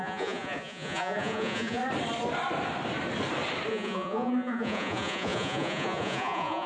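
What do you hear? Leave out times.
People's voices talking and shouting over a pro wrestling match, with thuds of bodies hitting the ring mat.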